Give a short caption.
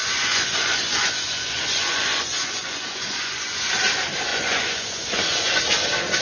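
MIG welder crackling and hissing in short runs that start and stop as repair metal is welded into a rusted wheel-well panel.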